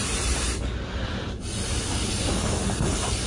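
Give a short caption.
Breath blown into the valve of an inflatable vinyl swim ring.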